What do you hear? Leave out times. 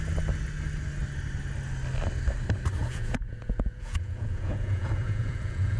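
Snowmobile engine running underway, with wind hiss over the microphone.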